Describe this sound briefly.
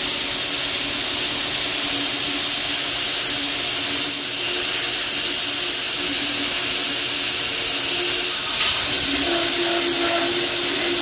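Belt grinder running with a hardened 80CrV2 steel cleaver blade pressed to the abrasive belt, grinding in the bevels: a loud, steady hissing rasp with a hum underneath that comes and goes.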